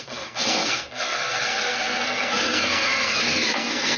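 Power drill spinning a 72-inch flexible auger bit down through a wall cavity and its wooden fire stop. It starts and stops twice in the first second, then runs on with a whine that wavers up and down as the bit bores. There is a sharp knock about three-quarters of the way through.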